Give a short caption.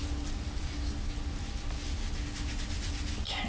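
Potter's wheel motor running at about medium speed with a steady low hum.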